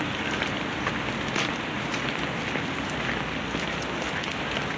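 Steady rain falling, an even hiss with scattered irregular taps of drops.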